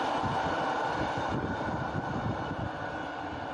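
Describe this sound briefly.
Freight train rolling past on the rails, a steady rumble of wagons and wheels that fades gradually as it draws away.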